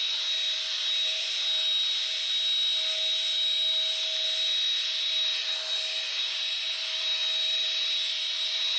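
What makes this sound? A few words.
vacuum cleaner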